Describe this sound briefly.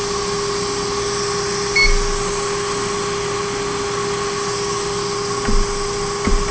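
Hot air rework station's blower running with a steady whine while the chip is heated.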